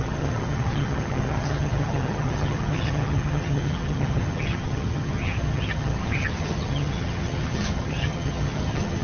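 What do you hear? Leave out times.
European starlings calling with short, scattered chirps and clicks, one of them falling in pitch, over a steady low rumble.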